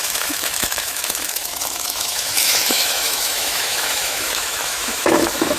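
Food sizzling in oil in a wok: a steady crackling hiss from a stir fry of rice and vegetables, getting louder about two and a half seconds in, with a brief louder knock near the end.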